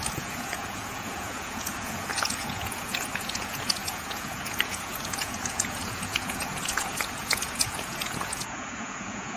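A kitten licking melting chocolate ice cream off a wooden stick and from a plastic bowl: many quick, irregular wet licking clicks over a steady background hiss.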